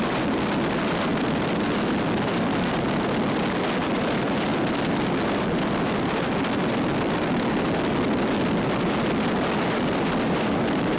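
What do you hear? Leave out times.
Aviat Husky A-1B's Lycoming flat-four engine and propeller running steadily in flight, a loud, even drone mixed with wind rushing over the microphone.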